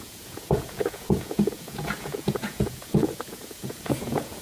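Wet, jiggly slime being pressed and peeled against a mesh, giving irregular sticky clicks and small pops.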